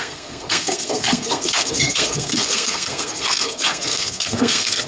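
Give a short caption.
Irregular scraping and light clinking strokes of hand work.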